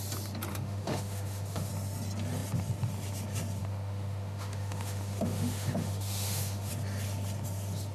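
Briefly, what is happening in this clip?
A soapy cloth rubbing over the plastic walls and glass shelf inside a refrigerator, in soft swishing strokes with a few light knocks. A steady low hum runs underneath.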